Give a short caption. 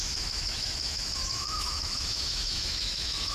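Forest ambience: a steady, high, fast-pulsing insect drone.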